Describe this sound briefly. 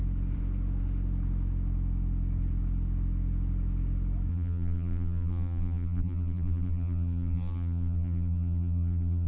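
Turbocharged 2.34-litre Duratec four-cylinder of a Mazda RX-8 running at low speed, a steady low drone heard from inside the car as it creeps along.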